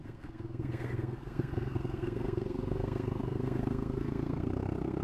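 Modified single-cylinder engine of a Hero Impulse motorcycle running hard under throttle. Its note holds steady through the middle and eases off near the end.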